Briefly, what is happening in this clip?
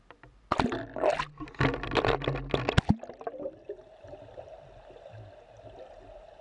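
Flowing stream water heard from an underwater microphone.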